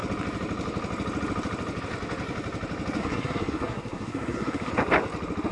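Royal Enfield Classic 500's air-cooled single-cylinder engine running at low revs with a steady, even beat while the bike rides down a muddy dirt track. A short, sharp louder sound cuts in about five seconds in.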